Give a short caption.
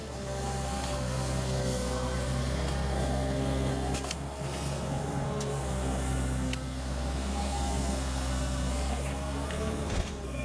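Caterpillar 320D long-reach excavator running, a steady diesel drone with tones that shift in pitch as it works.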